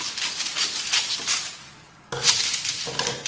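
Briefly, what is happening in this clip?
A wire whisk beating batter in a stainless steel bowl with rapid scraping strokes. After a short break this gives way to baking parchment paper rustling and crinkling as it is handled and pressed over a cake tin base, with a few sharp knocks.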